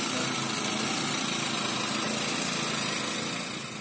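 Small portable generator set (Yanma YMG1500X) with its engine running steadily, a loud, even, buzzing hum. It fades down near the end.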